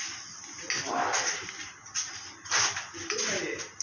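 A plastic piping bag being squeezed, with whipped cream squishing out through a large metal nozzle: a few short, soft rustling squelches. A brief murmured voice comes near the end.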